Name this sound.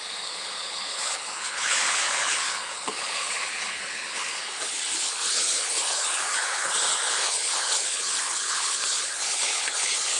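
vacuum cleaner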